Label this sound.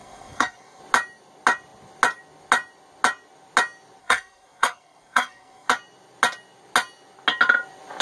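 hammer on anvil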